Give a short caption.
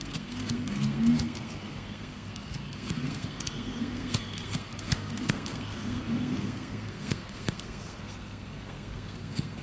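Barber's steel scissors snipping through beard hair close to the microphone.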